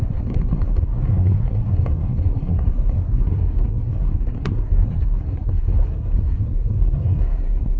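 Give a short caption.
Loud, steady low rumble of a vehicle on the move, with a few sharp knocks.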